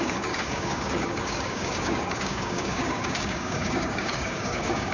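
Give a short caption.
Automatic rotary tube filling and sealing machine running steadily. Its indexing platen and filling and sealing stations make a continuous mechanical clatter with a regular repeating beat.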